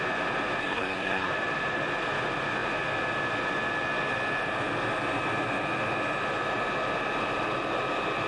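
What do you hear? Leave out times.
Mirage III jet fighters' Atar 09C turbojets running at taxi power: a steady high whine over a rushing hiss.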